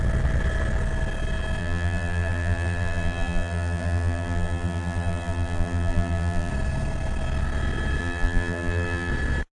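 Helicopter engine and rotor noise heard from inside the cabin: a loud, steady low rumble with constant high whining tones, cutting off suddenly near the end.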